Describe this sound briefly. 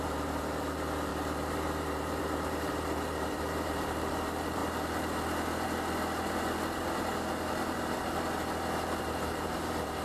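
Honda Cross Cub 110's single-cylinder four-stroke engine running steadily at cruising speed, with a steady rush of wind, heard from the rider's seat.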